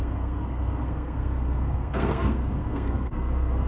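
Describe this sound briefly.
Steady low rumble of the ferry Mermaid II's engine heard on board.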